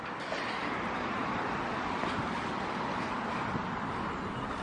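Steady rushing background noise, even throughout, with no clear tone, rhythm or distinct impacts.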